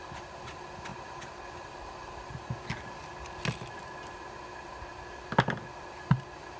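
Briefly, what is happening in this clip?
Scattered clicks and knocks from the plastic housing and brush parts of an electric impact wrench being handled and fitted together by hand.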